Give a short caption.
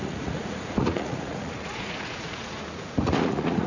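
Aerial firework shells bursting overhead.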